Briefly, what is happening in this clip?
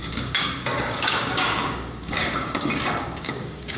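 Hammering.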